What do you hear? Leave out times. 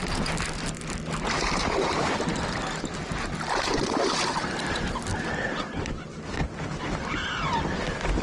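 Steady low hum of an electric bow-mount trolling motor.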